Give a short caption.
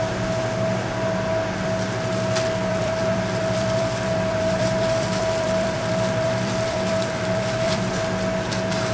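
Steady machine hum holding one constant mid-pitched tone over a low drone.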